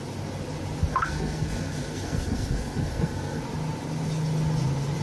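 Metal spoon scraping and clinking against a glass bowl as icing sugar is tipped out, with a couple of sharp clinks about a second in, over a steady low mechanical hum.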